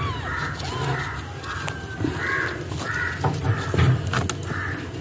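Crows cawing over and over, short harsh calls about two a second. Near the start there are a couple of thin, high, arched mews from a newborn kitten.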